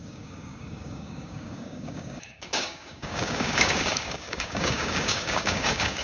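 A butane blowtorch on a gas canister runs with a steady rushing hiss for about three seconds. Then lumps of charcoal are tipped from a paper bag onto a steel barbecue grate, rustling and clattering irregularly.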